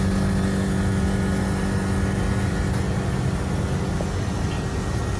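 Mitsubishi Electric MXY-4H33VG inverter multi-split outdoor condensing unit running with a steady hum, its SW1 standby-power mode deactivated. A low steady tone in the hum fades about two seconds in.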